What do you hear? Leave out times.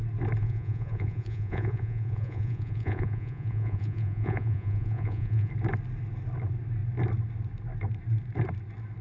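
1999 Subaru Forester's flat-four engine running under load while driving through deep snow, a steady low drone.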